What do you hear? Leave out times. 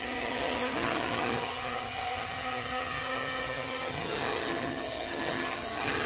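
Nitro-engine radio-control helicopter in 3D aerobatic flight: a high engine whine that keeps dipping and rising in pitch as it manoeuvres, with whooshing rotor-blade surges as it flips.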